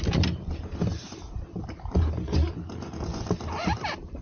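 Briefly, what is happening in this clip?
Rapid light clicks and knocks of fishing gear being handled aboard a kayak, over a low rumble.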